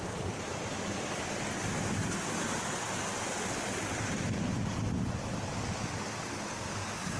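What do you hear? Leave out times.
Small mountain stream running over rocks, a steady rush of water.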